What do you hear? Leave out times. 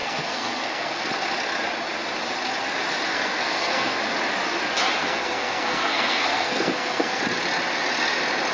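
Steady running of heavy cargo-handling machinery.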